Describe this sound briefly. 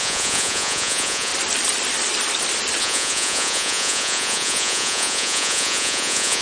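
Steady rain with rolling thunder.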